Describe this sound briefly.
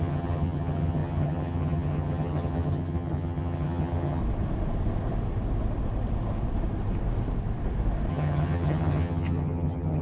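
Semi-truck engine droning steadily with tyre and road noise, heard from inside the cab while cruising on the highway.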